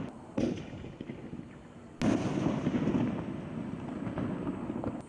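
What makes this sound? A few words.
fireworks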